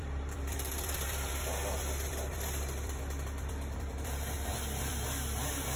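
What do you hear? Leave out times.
Bucket truck's engine running steadily with a low drone, keeping the aerial lift powered.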